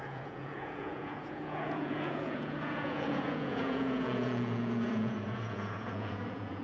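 Pilatus PC-12 NG's single Pratt & Whitney PT6A-67P turboprop engine and propeller droning as the aircraft flies past overhead. It grows louder, its pitch drops as it passes about four and a half to five and a half seconds in, and then it fades away.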